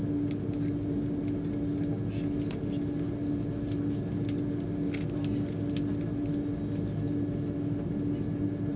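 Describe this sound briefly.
Airbus A330 cabin noise while taxiing: the engines run at low thrust with a steady hum over a low rumble.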